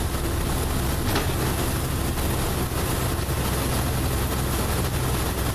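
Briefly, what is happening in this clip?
Hakodate city tram running along street track, heard from inside the car as a steady low rumble.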